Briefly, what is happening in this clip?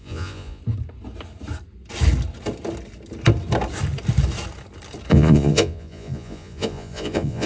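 PVC drain pipe sections being handled and pushed together under a sink: irregular plastic knocks, clicks and rubbing, with rustling of a plastic sheet.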